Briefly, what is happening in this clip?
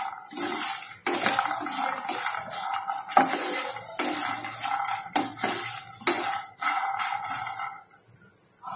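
A wooden spatula stirs and scrapes fox nuts (makhana) around a non-stick pan as they roast in a little oil.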